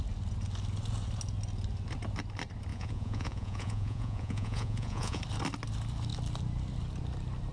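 Motorcycle running on the road, a steady low engine hum with scattered clicks and rattles.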